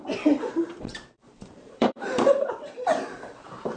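People chuckling and muttering, with two sharp knocks, one at the start and one about two seconds in.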